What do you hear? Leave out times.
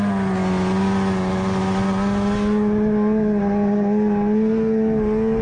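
Arctic Cat snowmobile engine under way.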